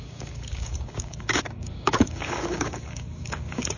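Footsteps on stony dirt and dry grass: irregular scuffs with two louder ones about one and a half and two seconds in, over a low steady rumble.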